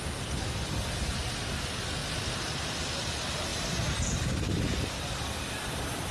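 Low, steady rumble of city traffic, swelling for about a second near the middle.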